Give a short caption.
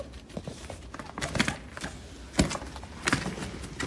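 Guinea pigs moving about on a paper pad and chewing parsley stems: faint scattered clicks, patters and rustles.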